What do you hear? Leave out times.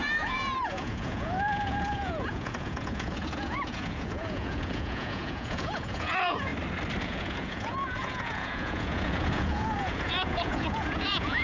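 Roller coaster car running along a wooden track, a steady loud rumble and rattle. Riders shout and whoop at intervals over it.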